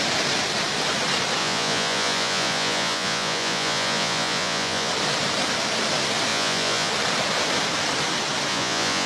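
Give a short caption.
Floodwater rushing: a loud, steady, unbroken sound of fast-flowing water.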